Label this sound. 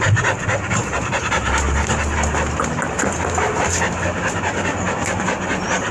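dog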